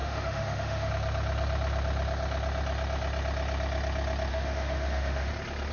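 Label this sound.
diesel engine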